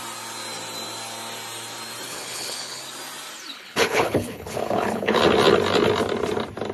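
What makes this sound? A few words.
wood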